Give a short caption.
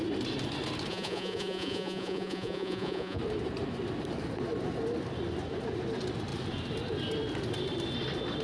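A large flock of domestic pigeons cooing together in a dense, steady chorus, with the flutter of wings as birds take off and land. A few short high-pitched calls sound now and then.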